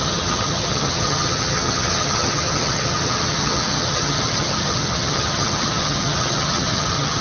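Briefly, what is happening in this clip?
Water released over a dam's concrete spillway, rushing down the face and churning over rocks at its foot: a steady rushing noise that does not let up.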